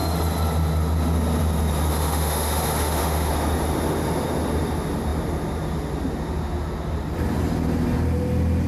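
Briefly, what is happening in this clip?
Diesel multiple-unit trains (a Class 158 and a Class 185) running at a station platform, their engines making a steady low drone.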